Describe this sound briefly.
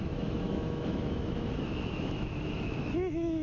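Honda CBR600RR inline-four engine running under the rider's helmet mic with heavy wind and road rush, its note climbing slowly and steadily as the bike gathers speed.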